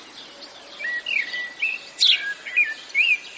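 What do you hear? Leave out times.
Birds chirping: a loose string of short whistled chirps and slurred notes.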